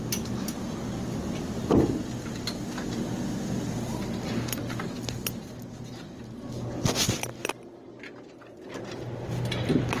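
Handling noise from a hand-held phone being moved about: a sharp knock about one and a half seconds in, scattered clicks, and a cluster of clattering rattles about six and a half seconds in, over a low steady hum.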